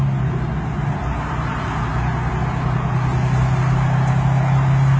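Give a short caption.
Moving car's engine and road noise: a steady low drone with tyre hiss.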